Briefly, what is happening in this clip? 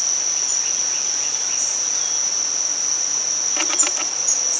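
Steady high-pitched drone of insects in the garden, with brief scattered chirps from small birds at a seed feeder and a few soft taps.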